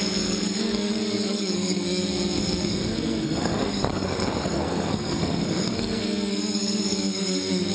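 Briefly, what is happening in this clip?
Multirotor drone's electric motors and propellers running close by, a steady hum whose pitch shifts slightly a couple of times.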